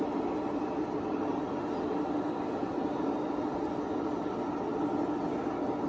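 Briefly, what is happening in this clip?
Steady mechanical running of a scale remote-control bridge-layer tank's drive as its scissor bridge slides out over the hull.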